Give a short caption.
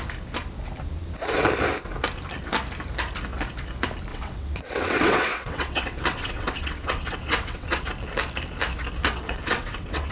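Close-miked slurping and chewing of cold milmyeon wheat noodles.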